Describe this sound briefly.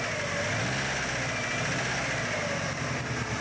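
Subaru EJ25D 2.5-litre flat-four engine revved up and down a few times.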